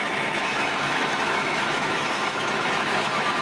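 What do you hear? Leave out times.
An automatic wire fan-guard edge-trimming machine working in repeated cycles.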